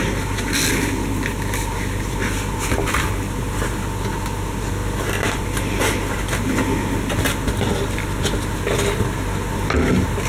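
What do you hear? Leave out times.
Handling noise of elastic cord being pulled through the holes of a kraft cardboard notebook cover: soft scrapes and rustles of cord and card, with scattered light clicks.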